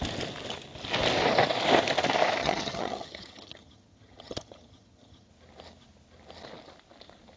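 Downhill mountain bike tyres skidding and crunching over loose dirt and gravel for about two seconds, starting about half a second in, then only a few faint scattered crunches and clicks as bikes roll on the gravel.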